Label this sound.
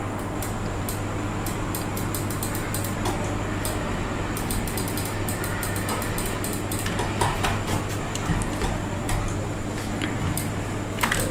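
computer mouse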